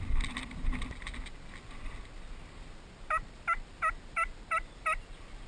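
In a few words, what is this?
turkey call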